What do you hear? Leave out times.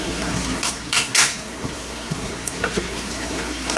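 Ziti pasta being stirred in a saucepan with butter and olive oil over low heat, the utensil scraping and clinking against the pan, with a light sizzle.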